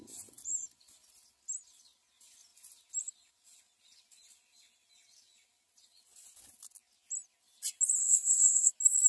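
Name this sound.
nestling birds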